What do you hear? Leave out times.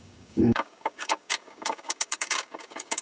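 Concealed cup hinges being fitted to a chipboard cabinet door: scattered light clicks and taps of the metal hinge parts and a hand screwdriver.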